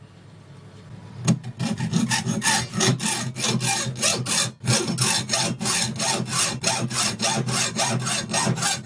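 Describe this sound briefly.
Hand hacksaw cutting through a piece of old circular saw blade steel clamped in a vise, in steady back-and-forth strokes.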